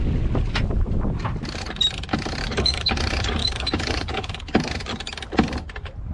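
Sailboat winch cranked with a winch handle: a run of irregular ratcheting clicks and knocks, over steady wind noise on the microphone.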